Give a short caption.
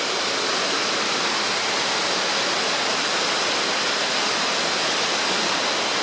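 Steady, even rush of falling water from the indoor rainforest's waterfall, unbroken throughout.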